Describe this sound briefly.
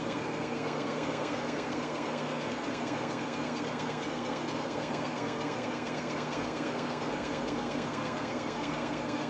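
Napkin paper folding machine running steadily: a dense, even mechanical noise with a low hum.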